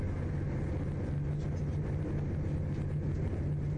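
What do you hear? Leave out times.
Steady cabin noise inside a moving Class 221 Super Voyager diesel-electric train: a constant low drone from the underfloor diesel engine over the rumble of the wheels on the track.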